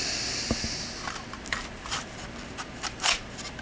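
Light clicks and scrapes of hard plastic as the opened housing parts of a Black & Decker DustBuster hand vacuum are turned over in the hands, with two sharper clicks near the end.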